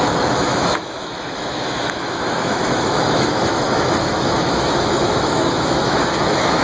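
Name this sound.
construction site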